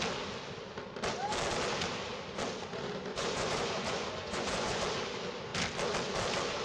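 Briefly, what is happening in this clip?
Aerial fireworks display: a dense, unbroken barrage of shell bursts and bangs, many overlapping one another, loud throughout.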